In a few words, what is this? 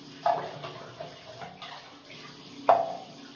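sink tap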